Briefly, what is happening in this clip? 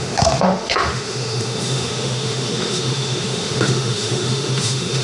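The lid of a Chef Robot cooking food processor lifted off its stainless steel mixing bowl.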